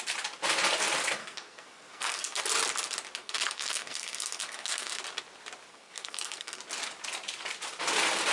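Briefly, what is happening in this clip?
Clear plastic bags holding plastic model-kit runners crinkling as they are handled, in bursts with short pauses between.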